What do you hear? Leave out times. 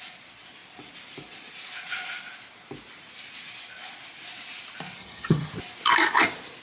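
Soy-based jangajji sauce being poured from a bottle into a glass jar packed with salted radish strips, a faint trickling and glugging with small ticks.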